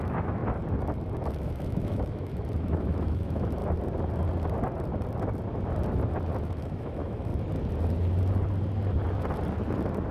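Wind buffeting the microphone of a moving motorcycle, over a low steady engine hum.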